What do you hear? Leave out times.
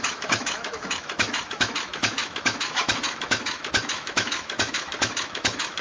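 Belt-driven gold-ore stamp mill running.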